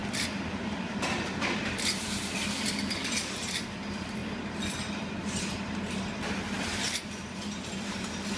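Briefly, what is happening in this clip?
Rotary glass-bottle rinsing, filling and capping machine running: a steady mechanical hum with frequent irregular clicks and knocks from the bottles and capping heads as they turn.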